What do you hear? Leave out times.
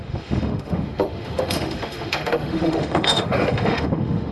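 Steel tie-down chains clinking and clanking against the flatbed trailer's deck and frame, with a ratchet load binder being handled. The knocks come irregularly, some with a short metallic ring.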